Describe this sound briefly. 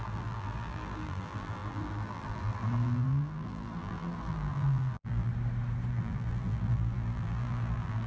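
Car engine and road noise heard from inside the cabin while cruising on the freeway at about 58 mph.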